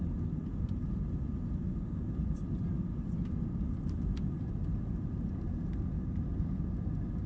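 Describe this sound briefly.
Jet airliner's engines at takeoff power heard from inside the cabin, a steady loud rumble with a few thin fan whines, during the takeoff roll.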